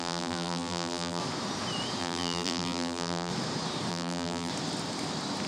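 Steady outdoor background noise, a low even hiss with no clear single source, with a brief faint wavering chirp about one and a half seconds in.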